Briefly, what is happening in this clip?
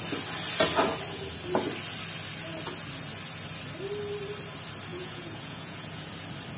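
Shrimp and potato sambal sizzling steadily in an aluminium wok.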